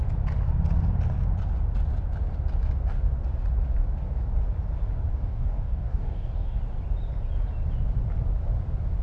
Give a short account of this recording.
This recording happened next to the monument to the homosexuals persecuted by the Nazi.